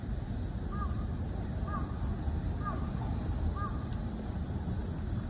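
A crow cawing four times, about once a second, over a steady low background rumble.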